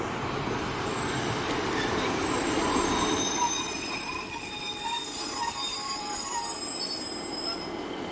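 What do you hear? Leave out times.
A Class 150 Sprinter diesel multiple unit at a station platform.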